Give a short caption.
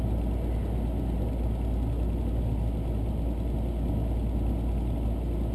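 Diesel limited-express train running, heard inside the passenger carriage: a steady low rumble.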